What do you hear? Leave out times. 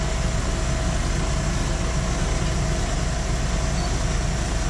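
A diesel railcar's engine idling steadily, heard from inside the driver's cab.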